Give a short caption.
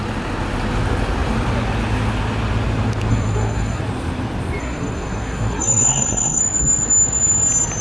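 Isuzu Erga Type-B non-step city bus (KL-LV834N1) running past at low speed, its engine a steady low rumble.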